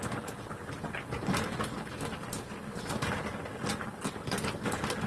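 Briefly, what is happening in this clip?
Pot of clam sujebi boiling: faint, irregular popping and ticking over a low bubbling hiss, which the cook says is the Manila clams at the bottom of the pot popping as the soup boils.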